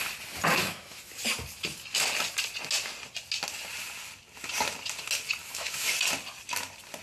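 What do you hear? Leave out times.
Labrador retriever sniffing, nosing and pawing at a gift-wrapped parcel, the wrapping crinkling and rustling in irregular bursts.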